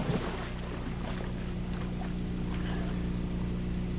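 A steady low hum with a faint background hiss; no distinct event stands out.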